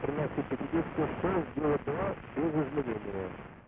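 A man speaking over a radio link, under a steady hiss of static that starts and cuts off abruptly with the transmission.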